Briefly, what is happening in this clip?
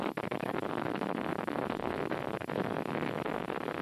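Steady noise of a helicopter in flight, heard from inside the cabin, with two brief dropouts.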